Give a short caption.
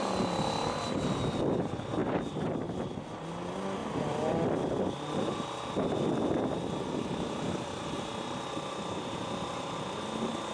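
A line of classic cars driving past on a circuit, several engines at once, each note rising and falling in pitch as it passes.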